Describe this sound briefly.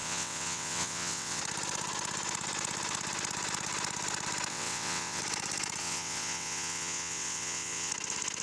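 Small stationary engine running steadily, turning a chain-and-sprocket drive to the wooden rollers of a sugarcane crusher.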